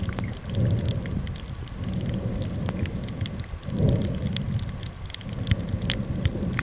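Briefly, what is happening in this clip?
Underwater sound picked up by a camera in a soft waterproof bag: a steady crackle of sharp clicks.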